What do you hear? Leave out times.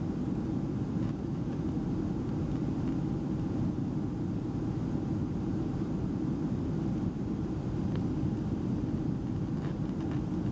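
Boeing 737-300 cabin noise in descent, heard at a window seat beside the wing: the CFM56-3 turbofans and the airflow make an even, unbroken rumble with a faint steady hum above it.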